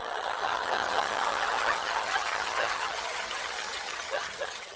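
Studio audience laughing and applauding, breaking out all at once and slowly dying down near the end.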